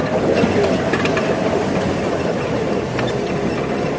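Game-drive vehicle's engine running steadily as it drives along.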